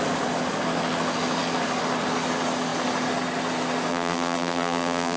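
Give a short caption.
Eurocopter AS355 Twin Squirrel helicopter running: a steady turbine whine and rotor noise as it hover-taxis.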